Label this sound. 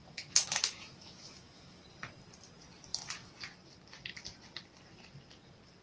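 slime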